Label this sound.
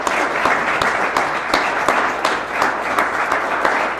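applause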